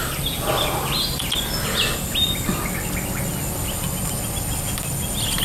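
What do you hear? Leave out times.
Leafy branches rustling and twigs snapping as small wild fruits are pulled off a tree by hand, in short scattered bursts with a few sharp clicks.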